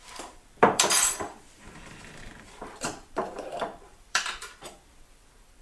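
Metal measuring spoon clinking against glass jars and a jar lid being handled while teaspoons of liquid kelp are measured out. Several separate clinks and knocks, the loudest about half a second in.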